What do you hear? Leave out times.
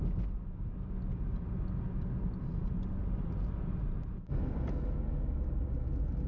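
A car on the move: a steady low road-and-engine rumble.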